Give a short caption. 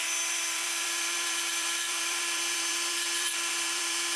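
Dremel rotary tool running with a steady whine while its small abrasive wheel grinds the steel extractor of a 6.5 Grendel rifle bolt, reshaping it because the extractor is hanging up. The pitch creeps slowly upward.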